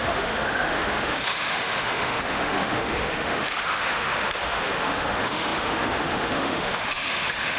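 Steady ice-rink noise during ice hockey play, with a few sharp stick or puck knocks. The clearest knock comes about a second in.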